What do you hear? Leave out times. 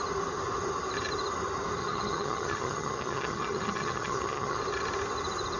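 Steady outdoor background hum with faint, short high chirps repeating irregularly, as of insects in the grass; the owl itself makes no clear sound.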